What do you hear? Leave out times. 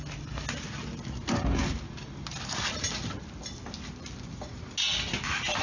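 Scattered light metal clinks and knocks from exhaust pipes, flanges and bolts being handled on a concrete floor.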